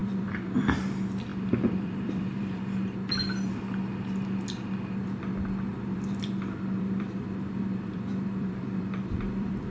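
Steady low hum with a few small clicks and taps scattered over it, the loudest about a half, one and a half and three seconds in.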